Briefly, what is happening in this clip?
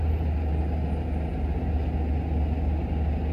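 Car in slow, stop-and-go city traffic: a steady low engine and road hum.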